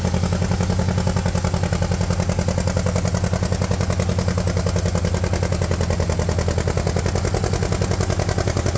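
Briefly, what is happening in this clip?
Vintage John Deere two-cylinder tractor engine running steadily at low speed, a fast, even pulsing beat that holds without big revs.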